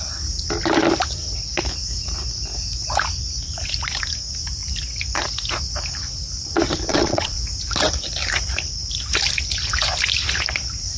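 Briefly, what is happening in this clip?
Hands splashing and sloshing in shallow muddy water as snails are grabbed and moved, in short irregular splashes, over a steady high-pitched insect chirring.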